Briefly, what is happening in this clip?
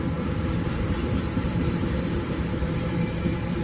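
Empty iron-ore wagons of a long freight train rolling past, a steady rumble of steel wheels on rail.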